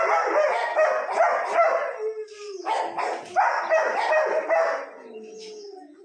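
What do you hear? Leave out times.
Several kennelled dogs barking at once: a dense run of overlapping barks that breaks off briefly a few times.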